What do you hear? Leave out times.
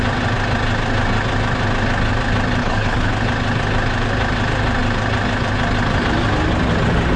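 Road traffic from a car driving in the city.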